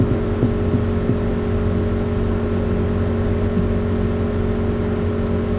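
A steady electrical hum with two fixed tones, with a few faint soft knocks in the first second and a half.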